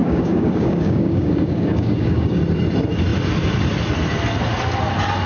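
San Francisco cable car running along its street rails: a steady rumble and rattle of the car on its track.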